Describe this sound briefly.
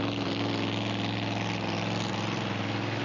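Identity Theft monster truck's engine running loud as the truck drives close by, the pitch rising and falling as it passes and revs.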